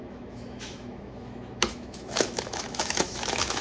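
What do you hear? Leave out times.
Plastic cookie-dough wrapper crinkling and rustling with scattered small clicks as hands pull chunks of refrigerated dough apart.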